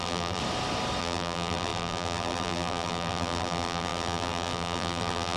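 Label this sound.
jet engine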